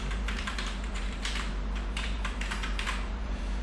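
Keystrokes on a computer keyboard: a quick, irregular run of key clicks over a steady low hum.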